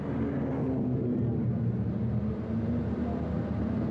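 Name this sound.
car engine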